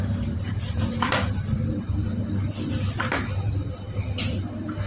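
A few faint, soft taps of a round fluted cutter pressed through rolled doughnut dough onto a plastic-covered table, over near silence.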